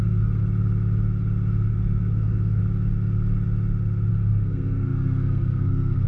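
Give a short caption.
Car engine and exhaust heard from a camera mounted on the car's body, running at steady low revs as the car rolls along.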